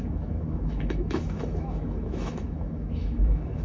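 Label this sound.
packaging wrap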